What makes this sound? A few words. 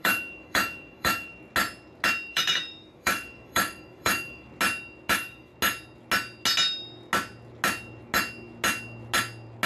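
hammer on anvil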